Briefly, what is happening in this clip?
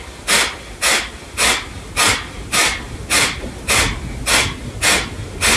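A woman doing breath of fire.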